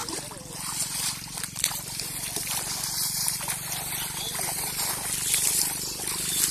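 Shallow water sloshing and splashing as someone wades through a flooded rice field pushing a bamboo-framed push net, with small irregular splashes throughout.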